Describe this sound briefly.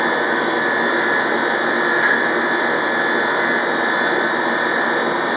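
Corded electric hair clippers running steadily while cutting the short undershaved nape of a bob.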